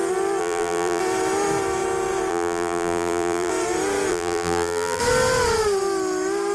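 ZMR250 quadcopter's four Emax MT1806 brushless motors with Gemfan 5030 propellers whining in flight, several close pitches wavering and beating against each other. About four and a half seconds in, the pitch rises briefly as the motors speed up, with a swell of low wind rumble.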